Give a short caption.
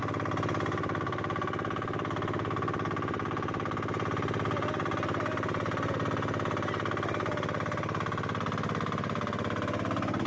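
A fishing boat's engine running steadily at a constant speed.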